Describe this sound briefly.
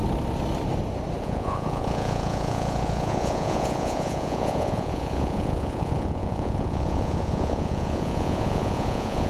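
Racing kart engine at full race speed, heard onboard, its pitch rising and falling as the kart goes through the corners.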